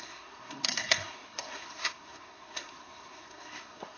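Crunchy sugar cereal pieces being chewed with a mouthful of yogurt: a few irregular crackles and clicks, most of them about a second in.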